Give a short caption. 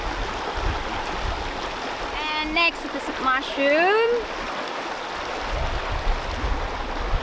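Steady rush of a shallow river running over rocky rapids, with low rumbles of wind on the microphone now and then.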